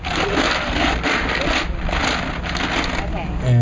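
Raffle balls rattling inside a plastic jar as it is shaken to mix them: a fast, irregular clatter.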